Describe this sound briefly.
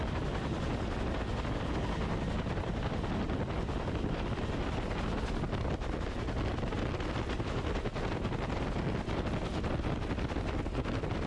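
Bell UH-1 Huey helicopter in flight, heard from inside the cabin: a loud, steady drone of the rotor and turbine engine, with wind buffeting the microphone.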